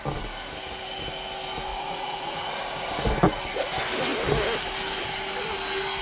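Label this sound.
motor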